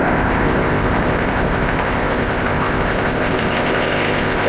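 Off-road vehicle's engine idling steadily, heard from its open cab, with a small lift in pitch about half a second in.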